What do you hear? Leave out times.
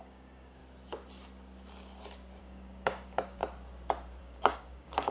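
Chef's knife chopping celery on a wooden cutting board.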